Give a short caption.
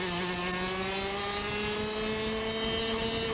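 Rotax DD2 kart's 125 cc two-stroke engine at racing speed, heard from on board.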